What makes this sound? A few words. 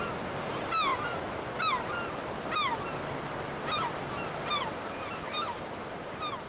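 ocean waves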